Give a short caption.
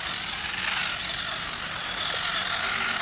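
Homemade RC drift car's small electric motor whirring as the car drives and slides, with its tyres scrubbing across the floor. The sound cuts off and picks up again several times.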